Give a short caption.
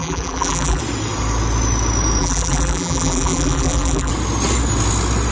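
Komatsu D85ESS-2 crawler bulldozer's diesel engine running with a steady low drone. A high whine rises sharply and eases back several times as the engine is revved.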